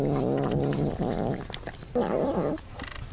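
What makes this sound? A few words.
animal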